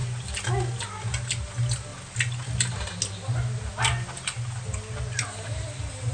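Eating sounds: fingers mixing and scooping basi pakhala (rice in water) from steel bowls and picking at greens, making scattered light clicks, taps and wet squelches, over a low pulsing drone.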